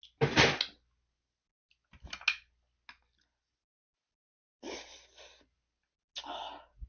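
Close-up mouth sounds of a person eating beef ribs: four short bursts of gnawing, sucking and breathy exhaling, the loudest about half a second in.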